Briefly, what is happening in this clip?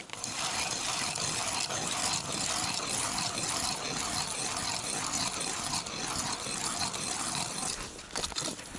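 Hand-cranked ice auger drilling through river ice under snow, its blades grinding steadily with each turn of the brace.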